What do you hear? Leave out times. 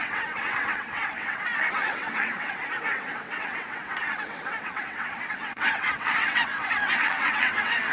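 A large flock of barnacle geese calling, a dense, continuous chatter of many short honks overlapping.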